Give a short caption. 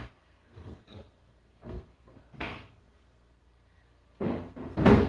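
Plastic freezer bins of a Samsung French door refrigerator knocking and clattering as they are handled and fitted into the pulled-out freezer drawer. A few separate knocks come first.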